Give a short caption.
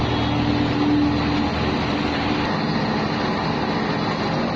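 Metal lathe running, its cutting tool turning a small metal knob blank and peeling off chips.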